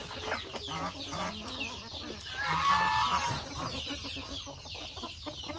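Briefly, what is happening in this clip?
A flock of chickens clucking and calling while they feed.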